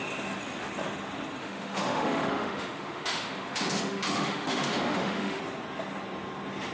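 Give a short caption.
Fly ash brick-making machine with stacker running: a steady motor hum under scattered knocks and clatter as pallets of blocks are handled.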